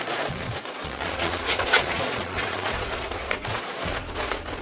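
Long latex modelling balloons rubbing and creaking against each other and the hands as they are twisted and fitted into a balloon basket, with sharper squeaks about two seconds in and again a second and a half later.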